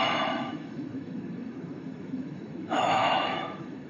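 A man breathing heavily: two loud, gasping breaths about three seconds apart.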